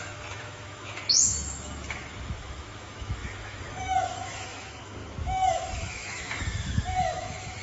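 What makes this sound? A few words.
hoot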